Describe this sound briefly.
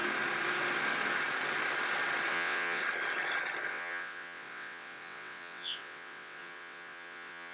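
Metal lathe running as it turns a wooden handle, with cutting tools biting into the spinning wood: a toolpost cutter.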